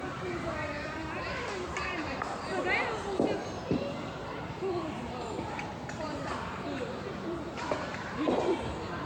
Soundscapes > Urban
Dutch hockey girls being trained by a male coach. Recorded in the afternoon with an iPhone 16 in stereo.